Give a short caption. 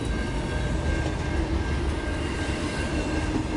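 Freight train of autorack cars rolling past: a steady heavy rumble of steel wheels on rail.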